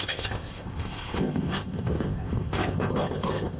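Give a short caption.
Pickup truck engine idling steadily, with repeated clanks, knocks and rattles of scrap and curbside junk being handled and loaded into the truck bed. The clatter comes in several bunches.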